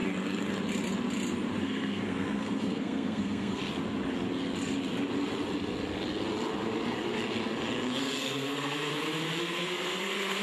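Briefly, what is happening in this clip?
A pack of pure stock race cars running together around the track, many engines at once.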